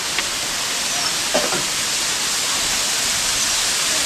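Steady rush of fast-flowing mountain water, an even hiss-like roar.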